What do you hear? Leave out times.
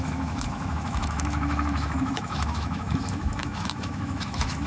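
Crinkling of a large leaf wrapping and the scrape of string as a leaf-wrapped bundle is tied and pressed by hand, heard as scattered short crackles and clicks. Under it a steady low rumble.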